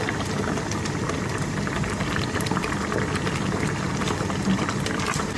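Grated tomato and garlic sauce bubbling at a simmer in a stainless steel pot, many small pops over a steady hiss, as it cooks down after its water has partly reduced. A wooden spoon stirs through it, with one sharper click about four and a half seconds in.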